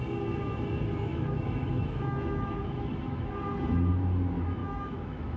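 Car horns honking in street traffic, several held tones overlapping without a break: celebratory honking.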